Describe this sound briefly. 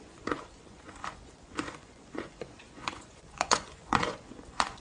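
Close-miked bites into blocks of pressed chalk (Petropavlovka.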